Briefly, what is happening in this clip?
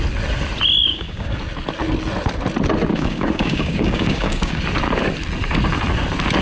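Downhill mountain bike rattling and clattering over rough, rocky ground at speed, with wind buffeting the camera microphone.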